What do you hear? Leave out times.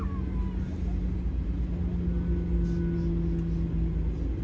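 Airliner cabin noise while taxiing after landing: a steady low rumble from the engines and the wheels rolling on the taxiway, with a hum that steps slightly in pitch a couple of times.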